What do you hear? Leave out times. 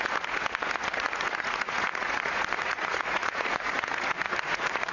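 A large audience applauding: dense, steady clapping that keeps going without a break.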